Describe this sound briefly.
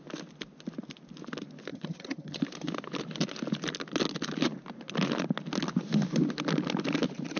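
Plastic groundbait bag crinkling as it is handled and shaken upside down, with the dry, crumbly bait pattering into a plastic bucket.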